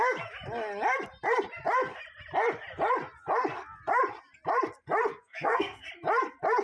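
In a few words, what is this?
dog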